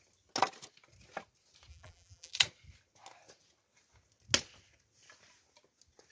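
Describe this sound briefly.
A few sharp knocks and clicks at irregular intervals, with quiet between.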